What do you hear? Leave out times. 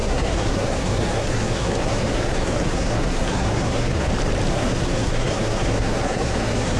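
Steady, even rushing noise like a flowing stream.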